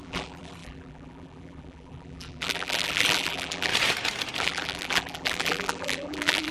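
Dense crackling and rustling of packaging being handled, starting about two and a half seconds in after a steady low hum and a single click.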